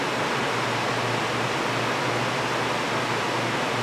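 Steady, even hiss of background noise, with no distinct sounds over it.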